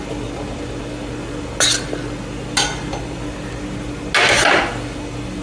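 Metal spoon clinking and scraping against stainless steel vessels: two light clinks about one and a half and two and a half seconds in, then a louder cluster of clatter and scraping around four seconds in.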